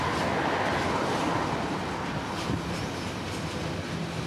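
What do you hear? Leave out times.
Freightliner binliner train of container wagons rolling past in a steady rumble of wheels on rail, with a few sharp clicks, a little quieter in the later part.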